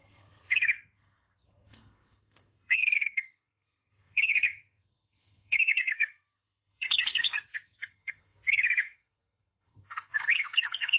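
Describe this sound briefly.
Yellow-vented bulbul singing bubbly, chattering phrases.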